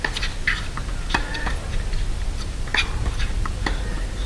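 Tennis rally on a hard court: sharp pops of the ball being struck by racket strings and bouncing on the court, coming at irregular intervals.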